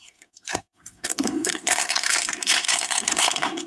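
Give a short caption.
Foil wrapper of a Topps baseball card pack being torn open and crinkled by hand. A few light handling clicks come first.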